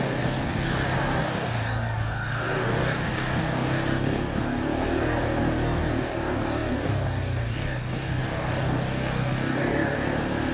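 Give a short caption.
ATV engine running steadily under throttle while riding a dirt trail.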